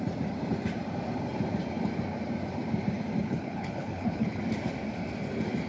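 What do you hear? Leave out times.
Bangladesh Railway intercity passenger coaches rolling past close by on metre-gauge track, a dense rumble with wheels clattering over the rail joints.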